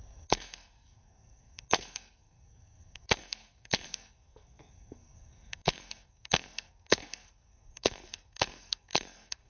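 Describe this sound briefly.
Tippmann M4 HPA airsoft rifle firing single shots, about a dozen sharp pops at uneven gaps. The rifle misfeeds every so often.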